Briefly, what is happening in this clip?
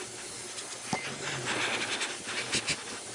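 Compressed-air paint spray gun hissing as it sprays touch-up paint into the wheel arch.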